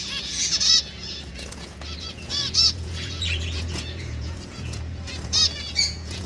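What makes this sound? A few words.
zebra finch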